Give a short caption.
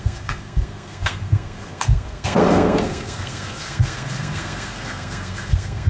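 Hands shaping soft dough balls and dusting them in a steel bowl of dry flour: soft rubbing and small knocks.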